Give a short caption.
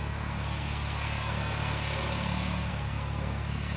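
Cessna 172N Skyhawk's four-cylinder Lycoming piston engine and propeller running steadily at low taxi power, growing gradually louder as the plane taxis closer.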